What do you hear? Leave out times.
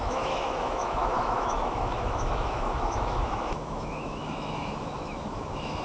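Outdoor field ambience: a steady rushing haze that jumps in level a few times, with faint short bird calls over it.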